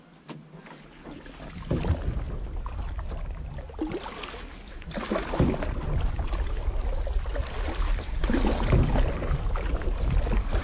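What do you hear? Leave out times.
Canoe paddle strokes.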